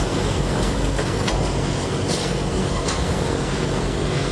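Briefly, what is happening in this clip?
Tower crane machinery heard from inside the operator's cab: a steady rumbling drone with a faint hum, and scattered clicks and rattles.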